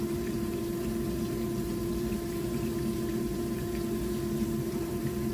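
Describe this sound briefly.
Cornstarch-coated fish fillet pieces sizzling steadily in hot oil in a frying pan, over a steady low hum.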